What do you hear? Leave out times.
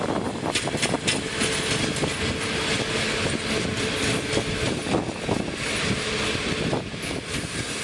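Passenger train of double-deck coaches hauled by two electric locomotives running past close by.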